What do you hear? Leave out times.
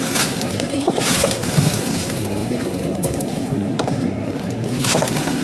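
Grapevine pruning by hand: scattered short snips and rustles as secateurs cut through vine canes and the cut growth is handled.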